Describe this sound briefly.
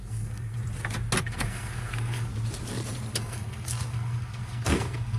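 1965 Ford Mustang V8 idling steadily with a low, even hum.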